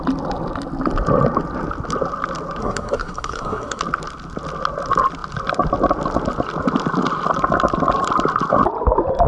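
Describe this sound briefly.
Underwater sound heard through a GoPro's waterproof housing: muffled water movement with a constant scatter of small clicks and crackles.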